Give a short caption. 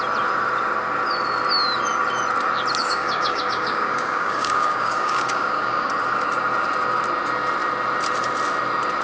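Small birds chirping in quick series of short notes over a steady background drone.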